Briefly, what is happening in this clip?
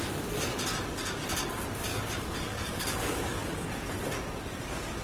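Covered hopper cars of a freight train rolling past: a steady rumble of steel wheels on the rails with irregular clicks and clatter.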